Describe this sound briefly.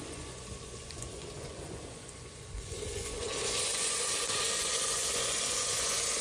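Food sizzling in hot oil in a pan.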